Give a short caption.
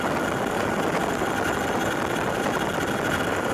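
Cabin noise inside a CH-47J Chinook helicopter in flight: a steady, loud din from its twin turboshaft engines and tandem rotors, with a steady high whine from the drive gearboxes running through it.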